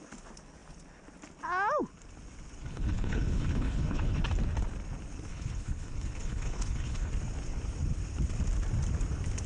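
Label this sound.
mountain bike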